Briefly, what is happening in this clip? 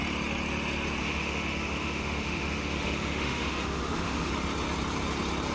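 Small engines of railway motor trolleys running steadily on the rails.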